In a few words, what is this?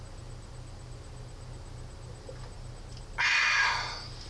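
sigh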